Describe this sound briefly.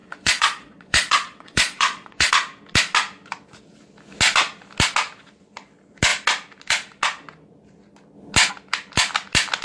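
Handling of a plastic toy holster and toy revolver, with scattered clicks and rustling over a faint steady hum.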